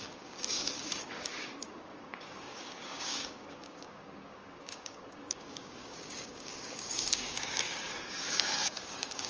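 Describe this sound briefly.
Paper rustling and crinkling with scattered light knocks and clicks as soft dough rounds are cut with a metal ring cutter and handled on baking paper.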